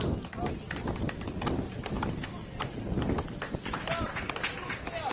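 Tennis rally on a sand-filled artificial grass court: sharp racket-on-ball hits and quick footsteps scuffing the sand. Short voices call out near the start and near the end, over a steady high hiss.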